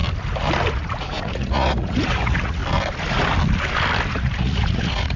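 Water washing and slapping along the hull of a Hobie Outback pedal kayak in choppy water, in surges about once a second, over a steady low rumble of wind on the microphone.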